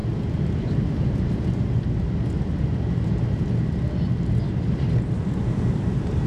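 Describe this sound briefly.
Airbus A330-200 cabin noise from a window seat over the wing during takeoff and initial climb: a steady, loud, low rumble of the jet engines and rushing air.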